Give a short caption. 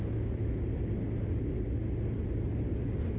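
A 100cc motorcycle engine running steadily while the bike is ridden fast, with a constant low engine hum under heavy wind rumble on the microphone.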